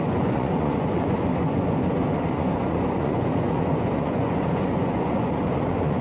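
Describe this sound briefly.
Kobe Electric Railway electric train climbing a steep grade, heard from inside the car: loud, steady running noise of the traction motors under load and the wheels on the rails, echoing off the close walls of a tunnel.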